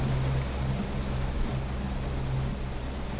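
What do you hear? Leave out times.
Boat outboard motor running steadily with the boat underway, a low even hum mixed with water rushing against the hull and wind noise.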